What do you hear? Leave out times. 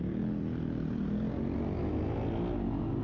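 KTM Adventure motorcycle engine running through a Yoshimura R77 full-system exhaust, heard from the saddle. Its pitch rises and falls over and over as the throttle is opened and closed.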